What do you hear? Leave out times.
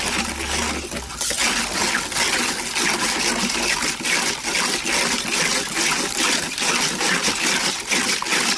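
Metal spoon stirring a watery red seasoning marinade in a stainless steel bowl.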